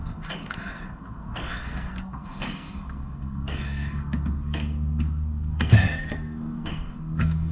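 Irregular small clicks and taps of hand work, fitting a rubber strip onto a car door latch part, over a low steady hum that comes in about one and a half seconds in.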